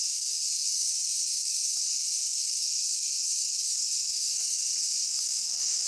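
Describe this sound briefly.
A dense, steady chorus of insects: an unbroken high-pitched chirring that does not let up.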